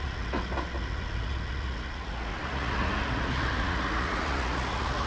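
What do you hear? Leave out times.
Peterbilt 379 truck's diesel engine idling steadily.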